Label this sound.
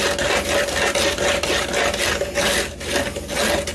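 concrete mixing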